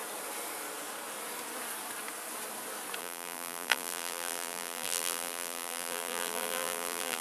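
Honeybees buzzing steadily in an opened hive, a wavering hum of many bees at once. A single sharp click comes about four seconds in.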